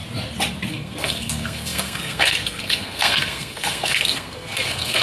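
Water splashing and dripping in short, irregular bursts as a floor is washed down with water.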